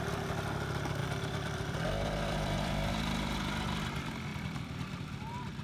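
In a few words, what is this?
quad bike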